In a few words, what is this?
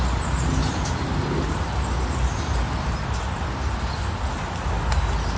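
rain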